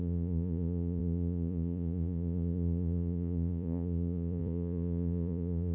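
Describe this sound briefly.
Airbus A320 cabin noise heard from a seat over the wing on the descent: a steady rush of airflow and engine drone.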